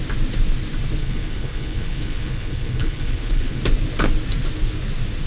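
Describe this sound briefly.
Keystrokes on a computer keyboard: a few sharp, irregularly spaced clicks over a low, steady background hum.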